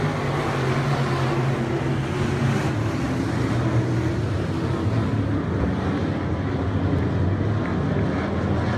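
Several dirt-track race cars' engines running together as the pack laps the oval, a dense steady drone whose pitch wavers up and down as the cars accelerate and lift through the turns.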